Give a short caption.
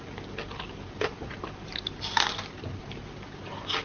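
Close-miked chewing and crunching of crispy fried chicken and French fries, a run of short, sharp crunches with wet mouth sounds between them.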